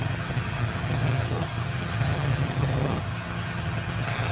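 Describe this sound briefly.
A homemade metal lathe running under power, its electric motor and spindle giving a steady hum.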